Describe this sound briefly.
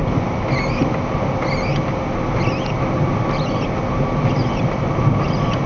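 Steady engine and road noise inside a box truck's cab at highway speed, with a faint steady hum.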